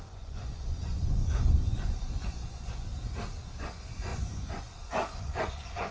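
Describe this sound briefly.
Steam locomotive working hard as it approaches.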